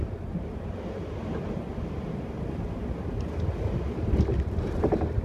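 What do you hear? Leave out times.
Mercedes city bus running along a street, heard from inside the cabin.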